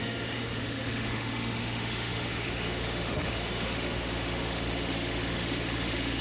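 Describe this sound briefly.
Subaru Crosstrek's flat-four engine idling steadily, with a few sharp knocks of its doors being handled.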